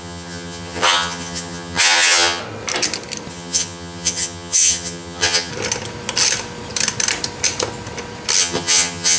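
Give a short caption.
Hand ratchet wrench clicking in quick runs as a bolt is turned in to fasten the brake hose guide on a motorcycle's rear brake caliper. Before that there are faint clicks of metal parts being handled.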